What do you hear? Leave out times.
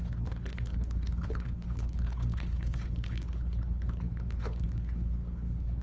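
Wet hands working a bar of Tone cocoa butter soap into thick foam: a continuous soft, wet crackle of lather made of many small pops and clicks, as the hands rub and squeeze the soap.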